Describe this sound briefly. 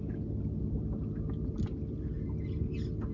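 Water lapping and slapping against a small fishing boat's hull, with scattered light splashes and ticks over a steady low hum.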